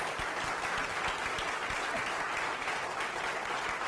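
A lecture-theatre audience applauding, a steady dense clapping that holds throughout.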